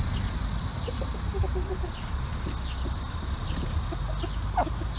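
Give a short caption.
Chickens clucking faintly in short, scattered calls.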